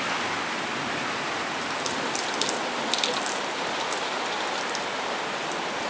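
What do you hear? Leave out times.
Steady rain falling on a concrete path and grass.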